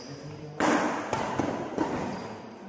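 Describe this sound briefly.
Badminton rackets striking a shuttlecock in a rally.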